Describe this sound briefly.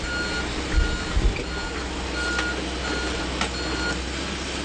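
Earth-moving machines (skid-steer loaders and an excavator) running, with a steady diesel engine drone.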